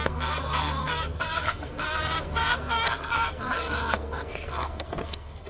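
Free-range chickens clucking, a quick run of short calls that thins out near the end.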